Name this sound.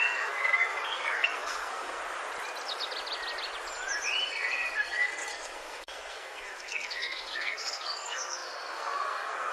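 birds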